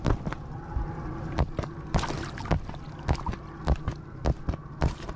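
A blade jabbed over and over into an inflatable vinyl swan float to puncture and deflate it: sharp stabbing knocks about two a second, with a brief hissing rush about halfway through.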